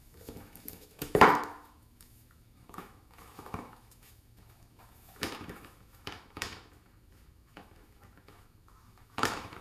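Black leather ballet flats handled and set down on a tile floor: scattered knocks and scuffs, the loudest about a second in and another near the end as a shoe is put down.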